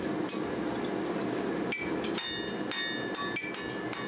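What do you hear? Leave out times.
Blacksmith's hand hammer beating red-hot steel held in tongs on an anvil, forging a scissors blade: a fast, steady run of blows, each with a ringing metallic tone.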